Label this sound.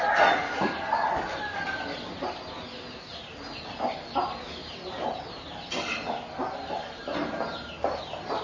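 rooster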